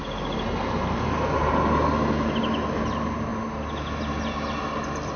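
A distant engine passing by, its hum swelling to a peak about one and a half seconds in and then slowly fading, with faint short chirps of small birds several times.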